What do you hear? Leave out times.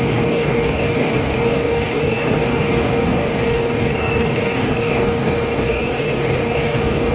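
Disc sander running with a steady hum while the ends of a segmented wood pen blank are pressed against the sanding disc to take off built-up CA glue.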